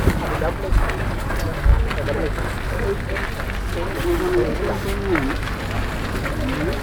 parking lot next to the temple, Hamm, Germany - Strolling the festival bazar
Strolling among the stalls of the bazar. Still a lot of setting up going on in and around the stalls. Sounds of the bazar are mixing with the sounds of ongoing prayers and offerings from inside the temple. Day before the main temple fest.
Nordrhein-Westfalen, Deutschland, 25 June 2022, 18:15